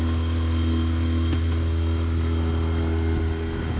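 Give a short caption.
Small outboard motor on an inflatable dinghy running steadily at speed: a constant drone over rushing water from the wake.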